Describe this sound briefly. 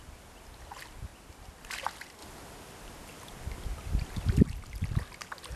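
Kayak on the water with wind on the microphone.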